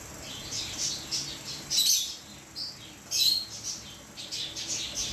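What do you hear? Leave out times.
Pet parrots chirping, an Indian ringneck parakeet and a cockatiel, in short high chirps that come in quick runs.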